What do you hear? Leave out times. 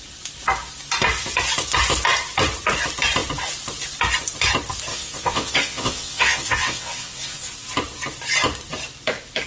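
Minced garlic sizzling in hot cooking oil in a frying pan.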